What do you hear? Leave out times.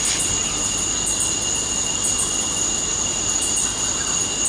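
Steady chorus of crickets trilling at two high pitches, over a faint even hiss of night-time forest ambience.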